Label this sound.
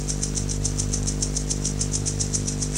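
hum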